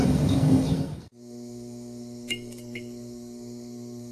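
Outdoor background noise with a few bird chirps fades out, then gives way to a steady electrical hum like a buzzing neon sign, with a couple of brief crackles as it flickers.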